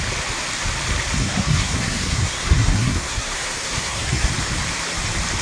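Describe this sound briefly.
Steady rushing of flowing creek water.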